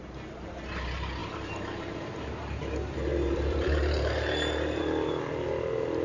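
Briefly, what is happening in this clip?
A motor vehicle driving past.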